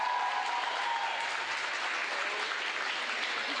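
Audience applauding with steady clapping.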